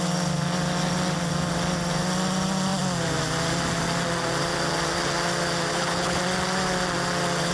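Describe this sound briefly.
Blade 350QX quadcopter's four electric motors and propellers running with a steady pitched buzz, heard up close from a camera mounted on the airframe.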